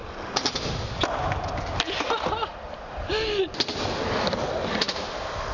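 Skateboard wheels rolling steadily over skatepark ramps, broken by several sharp clacks of the board hitting the ramp.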